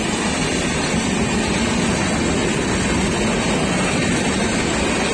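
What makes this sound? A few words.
train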